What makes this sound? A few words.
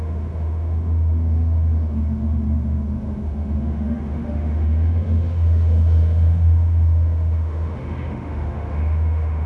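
rumble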